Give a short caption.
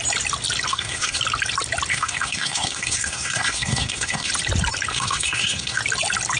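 Small rock waterfall trickling and dripping over a stone ledge into a shallow pond: a faint, steady patter of running water.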